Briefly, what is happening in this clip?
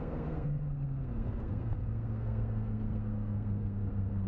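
1994 Ford Escort LX's 1.9-litre four-cylinder engine under full throttle, heard from inside the cabin as the car pulls up through the gears of its manual gearbox.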